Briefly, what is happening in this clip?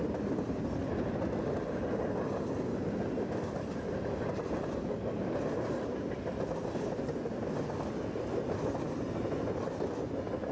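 CN freight train's covered hopper cars rolling steadily past, a continuous rumble of steel wheels on rail with clicking over the rail joints.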